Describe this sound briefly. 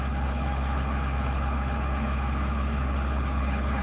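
Kubota compact tractor's diesel engine running steadily while it works a backhoe, with a higher whine that cuts in and out repeatedly.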